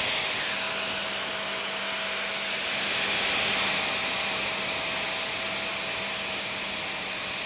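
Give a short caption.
Workshop sounds: handling knocks and a pencil rubbing on paper.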